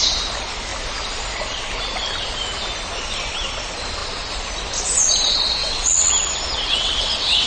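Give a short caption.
Small birds chirping and calling in short, repeated high notes, in several clusters, over a steady hiss.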